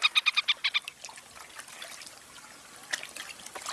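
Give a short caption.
Water trickling and lapping around a boat on a lake.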